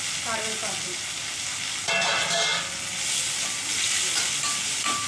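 Chopped onions and tomatoes sizzling in hot oil in a stainless-steel pan as they are stirred with a metal spatula. There is a loud metallic clang with a short ring about two seconds in, and a sharp clink near the end.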